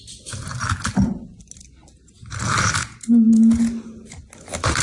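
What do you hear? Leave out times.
Hands handling metal earrings and their wrapping: three bursts of crinkling and rustling, with small clicks between them.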